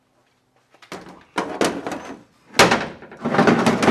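A J2 Ice Ripper unit being loaded into a pickup's plastic bed liner: knocking and clattering of the metal frame and motor, with a loud bang a little under three seconds in, followed by about a second of rattling and scraping as it is pushed into the bed.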